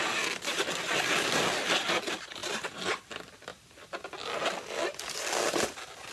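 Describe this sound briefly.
Latex twisting balloons rubbing, crinkling and squeaking as they are handled, twisted and tied into a balloon cow.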